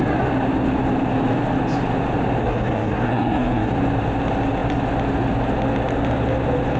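Steady low hum with even background room noise, no change through the pause.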